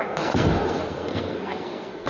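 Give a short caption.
Excited shouts and exclamations from a group, broken by sharp thumps and clatters of a Onewheel board hitting a concrete floor as a rider falls.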